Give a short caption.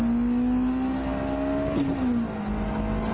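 Honda Civic EG6's 1.6-litre B16 VTEC four-cylinder engine under hard acceleration, heard from inside the cabin. It revs up high, and its pitch drops at each of three upshifts.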